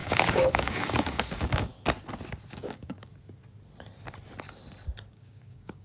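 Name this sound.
paper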